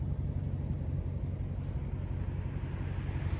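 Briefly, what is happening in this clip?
Ram 1500's 5.7 L HEMI V8 through a muffler-delete exhaust, idling steadily.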